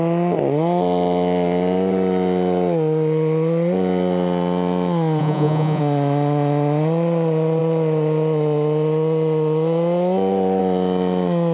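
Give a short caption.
Two-stroke Stihl chainsaw running at high revs while cutting through eucalyptus trunk wood. Its pitch sags and recovers several times as the bar is loaded in the cut.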